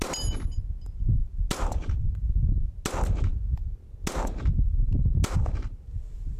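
Five .22 LR pistol shots from a Ruger Mark IV 22/45, fired at a steady pace about a second and a quarter apart. The first shot is followed by a brief metallic ring from a steel target being hit.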